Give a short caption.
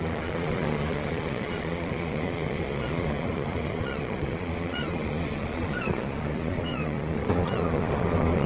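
Ocean surf breaking and washing up a sandy beach.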